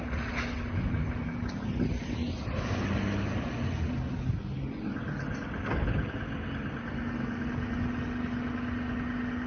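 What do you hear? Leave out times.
Mack front-loader garbage truck running, with a steady whine from its engine and hydraulics as the arm raises the carry can over the cab.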